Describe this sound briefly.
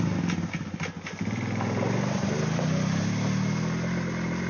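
ATV engine running and revving as the quad rides off over a leafy dirt trail.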